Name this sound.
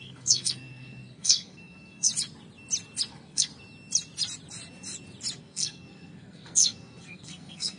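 bird chicks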